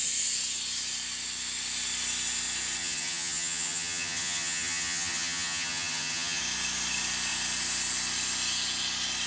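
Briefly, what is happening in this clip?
Norwood portable band sawmill running steadily, its engine holding a constant speed as the band blade is pushed through a log.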